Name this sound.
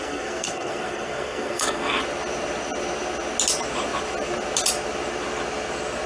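clicks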